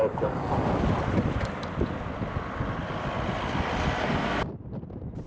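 Steady rush of outdoor wind buffeting the microphone over road traffic noise, with voices briefly at the start; it drops off about four and a half seconds in.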